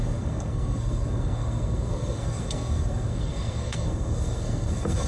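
Steady low rumble of a car heard from inside the cabin, with a few faint clicks.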